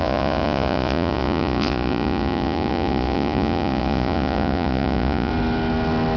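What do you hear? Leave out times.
Jet airliner's engines at climb power heard inside the passenger cabin: a loud steady roar with several steady whining tones over it.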